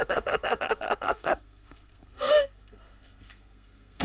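A person laughing in a rapid run of short bursts for about a second and a half, then a brief voiced exclamation. Near the end comes a single sharp wet smack as a thrown handful of wet clay hits the terrarium's background.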